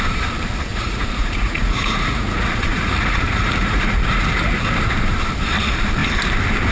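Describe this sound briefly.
Mountain bike rolling over a dirt forest trail, heard from a camera on the bike or rider: a steady low rumble of wind on the microphone and tyres, with the bike rattling and a few sharp knocks over bumps.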